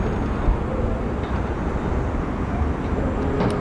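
Steady outdoor city ambience: an even, low rumble of distant traffic.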